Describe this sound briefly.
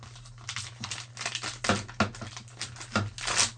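Plastic wrapping crinkling and tearing in irregular bursts as it is pulled off a graded card slab by hand, over a steady low hum.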